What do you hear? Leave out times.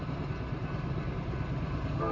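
Approaching diesel freight locomotive: a steady low engine rumble.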